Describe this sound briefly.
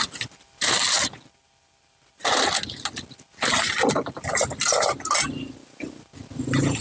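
A plastic spoon scraping peanut sauce off a plate in irregular strokes, with small knocks of utensils and dishes.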